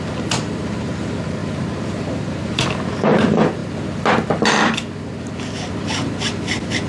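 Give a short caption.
A wrench breaking loose and turning a rifle's threaded muzzle brake.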